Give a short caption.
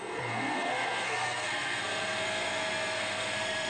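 Metal lathe started up: a clunk.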